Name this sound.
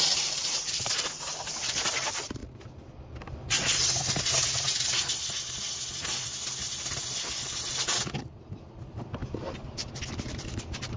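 steam cleaner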